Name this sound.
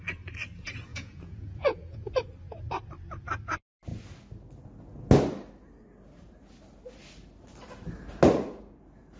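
balloon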